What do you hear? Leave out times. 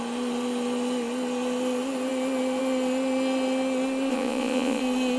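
A person humming one steady, sustained note.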